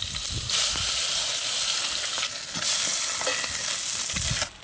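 Fish fillet sizzling as it fries in a stainless steel pot, with a wooden spatula scraping and clicking against the pot as the fish is turned. The sizzling drops away abruptly near the end.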